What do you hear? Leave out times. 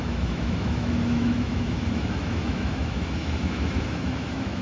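Berlin S-Bahn electric train starting to pull out of the station.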